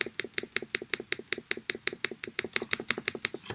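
A fast, even run of faint clicks from the computer controls, about nine a second, as an image is moved across the design screen; the clicking stops shortly before the end.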